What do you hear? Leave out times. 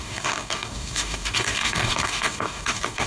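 Sheets of glitter letter and number stickers being handled and searched through.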